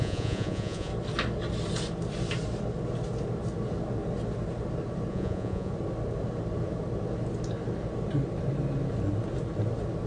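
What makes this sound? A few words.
record sleeve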